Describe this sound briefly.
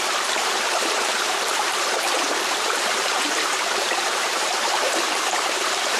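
A small woodland waterfall spilling in thin streams into a pool, a steady splashing and trickling of water.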